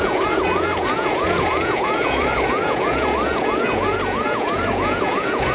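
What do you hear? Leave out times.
Siren sounding: one rising wail.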